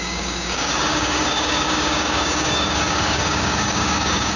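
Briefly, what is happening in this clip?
Ryobi cordless drill running under its variable-speed trigger, pre-drilling pilot holes in pine.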